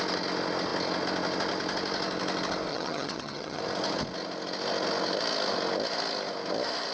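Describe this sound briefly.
Stihl 029 two-stroke chainsaw engine running steadily.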